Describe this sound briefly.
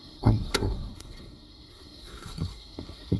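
A pickup's hood being released and opened.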